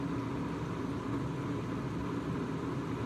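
Steady background noise with a low, even hum.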